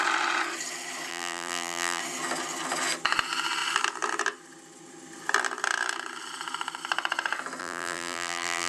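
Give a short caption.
Wax being rubbed onto an oak turkey pot call spinning on a wood lathe: a rough rubbing noise in several stretches with short breaks, over the steady hum of the running lathe.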